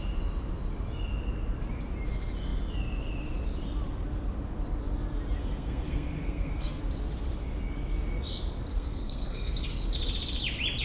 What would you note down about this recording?
birds, bees, winds, faraway train and chain saw ....